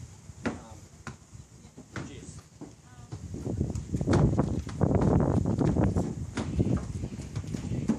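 A soccer ball being kicked and bouncing on a wooden deck, with hollow knocks and scuffing footsteps on the boards. From about four seconds in, a louder, denser low rumble joins the knocks.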